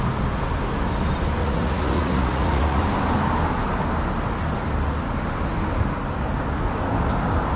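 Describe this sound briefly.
City street traffic: a steady low rumble of engines and passing vehicles.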